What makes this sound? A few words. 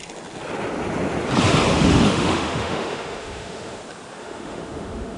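ocean waves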